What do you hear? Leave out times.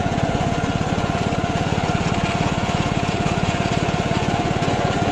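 An engine running steadily at an even speed, with a fast regular pulse and a thin steady whine over it.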